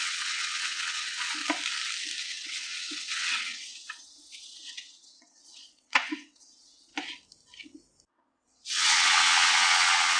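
Shallots and spice powders sizzling in an oiled pan while a wooden spatula stirs them, with a few sharp knocks of the spatula against the pan; the sizzle thins out about halfway through. Near the end, water poured into the hot pan makes a loud, steady rush.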